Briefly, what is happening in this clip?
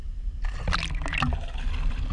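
Muffled water sounds heard from a camera held underwater: a low rumbling and gurgling with scattered clicks.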